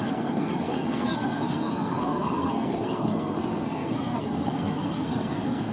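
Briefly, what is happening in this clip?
Downy woodpecker chick begging for food from its nest hole, a rapid run of high, thin peeps kept up incessantly.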